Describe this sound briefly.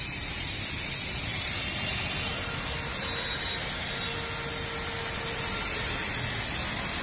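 Steady low street rumble and hiss.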